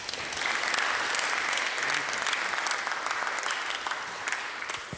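Audience applauding, steady and then tapering off near the end.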